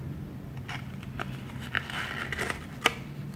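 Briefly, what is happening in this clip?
Hands handling toy packaging: sharp clicks and taps of small plastic toy cases and a plastic blister tray, with short bursts of crinkling plastic and rustling cardboard.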